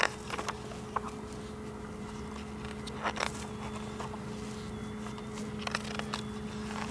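Pages of a large glossy book being turned by hand: a few short papery flicks and rustles over a steady low hum.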